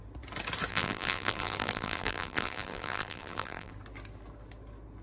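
Plastic bag of shredded cheese crinkling as it is shaken out by hand, with the cheese landing on tortilla chips: a dense run of small crackles starting about half a second in and dying down a little before four seconds.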